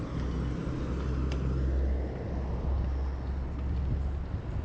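Wind buffeting the microphone of a rider-mounted camera on a moving bicycle: a steady low rumble with road noise, and one short click about one and a half seconds in.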